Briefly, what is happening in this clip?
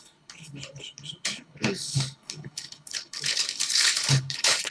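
A trading-card box and its foil-wrapped pack being torn open by hand: repeated crinkling and ripping of wrapper and foil.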